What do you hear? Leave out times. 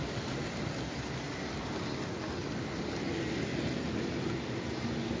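Märklin H0 model trains running on the layout: a steady whirr of the little electric motors and metal wheels rolling on the track, with a faint high whine.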